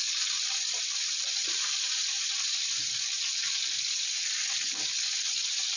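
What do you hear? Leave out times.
Red snapper heads frying in hot oil in a pan: a steady sizzle with a few faint pops or knocks here and there. The fish is still frying, not yet crisp.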